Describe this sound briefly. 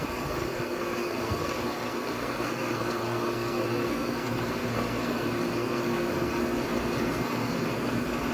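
Steady machine hum with a constant mid-pitched tone running under it, unchanging throughout.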